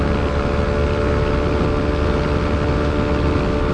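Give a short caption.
Yamaha Aerox 155 scooter's single-cylinder engine through a K'RACE standard racing aftermarket exhaust, accelerating on the road.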